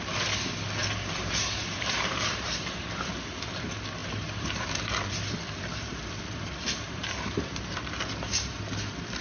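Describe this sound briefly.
Chopped onions frying in tomato sauce in a steel pot, sizzling steadily, with the silicone spatula scraping and tapping against the pot as it stirs. The sound breaks off abruptly a few times.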